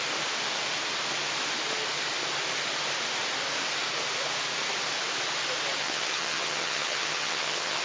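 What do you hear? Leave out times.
Steady rushing of the Kuang Si waterfall's cascading water, an even hiss that does not change.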